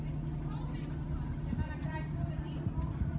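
Motorboat engine running with a steady low hum, under the chatter of several people's voices.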